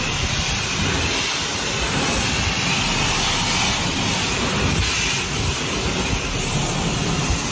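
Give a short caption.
Self-serve car wash pressure wand spraying a steady, hissing jet of water onto a pickup truck and the wet concrete floor.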